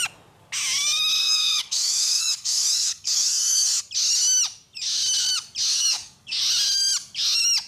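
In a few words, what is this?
shrike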